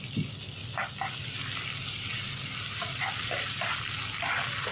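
Prawns, sliced onions and green chillies sizzling in hot oil in a frying pan. A wooden spatula stirs and scrapes against the pan several times, starting about a second in.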